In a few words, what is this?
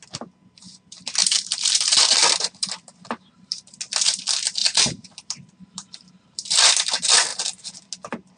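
card pack wrapper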